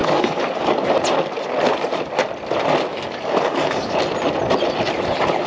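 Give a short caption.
Wind rushing and buffeting with a sailboat's jib flapping and cracking in irregular bursts as it is lowered on the forestay in a fresh breeze.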